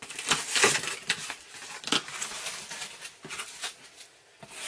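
A cardboard shipping box being handled and opened by hand: irregular crackles, rustles and scrapes of the taped cardboard flaps. The loudest sounds come a little under a second in and again about two seconds in.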